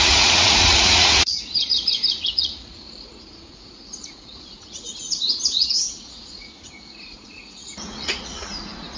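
Steady rush of a waterfall and river as an even noise that cuts off abruptly about one and a half seconds in. After that, small birds chirp in quick high series over a quiet background.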